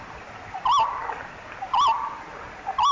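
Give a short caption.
Barbet calling.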